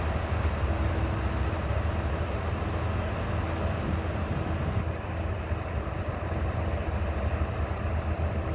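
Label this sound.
log truck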